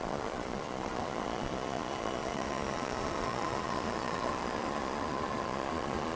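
A coupled JR East E233 and E231 series electric commuter train pulling out of the station, passing close by with a steady rumble of wheels and running gear. A faint whine rises slowly in pitch as it gathers speed.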